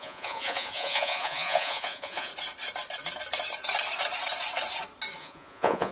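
Wire whisk beating quickly against a stainless steel bowl, rattling as it whisks guar gum into ferrous acetate liquid to thicken it into a paste. The whisking stops about five seconds in, and a single knock follows about a second later.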